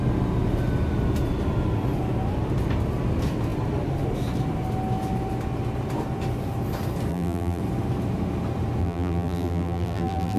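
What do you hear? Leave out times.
Inside the cabin of a MAN A69 18.320 bus: its 10.5-litre MAN D2066LUH six-cylinder diesel and Voith DIWA automatic drivetrain running on the move.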